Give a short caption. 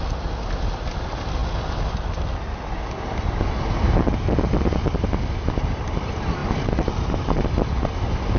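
Strong wind blowing across the microphone, a continuous rush with constant buffeting that rises and falls in strength.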